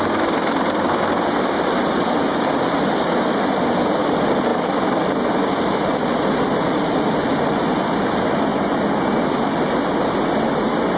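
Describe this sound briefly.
Steady rotor and engine noise of a CH-53 heavy-lift helicopter overhead, with wind on the microphone.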